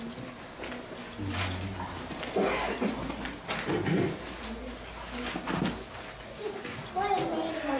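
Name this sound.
voices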